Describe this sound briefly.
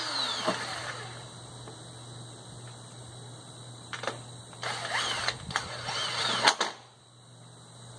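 Handheld power tool run in two bursts while taking bolts off an engine, a short one and a longer one.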